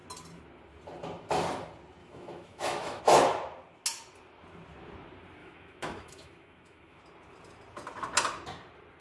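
Scraping, rustling and clicking as electrical wires and fittings are handled at a ceiling light box: several short scrapes and clicks, the loudest about a third of the way in.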